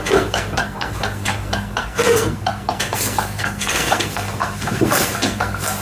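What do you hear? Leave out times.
A man's quiet, breathless laughter: irregular gasps, wheezes and small clicks rather than voiced laughs, over a low steady electrical hum.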